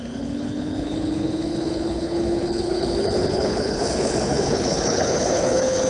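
E-flite ViperJet's 90 mm electric ducted fan spooling up for takeoff: a whine that rises steadily in pitch as the throttle comes up, then holds steady near the end, over the rumble of the wheels rolling on the runway.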